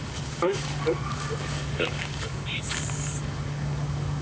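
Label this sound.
ghost box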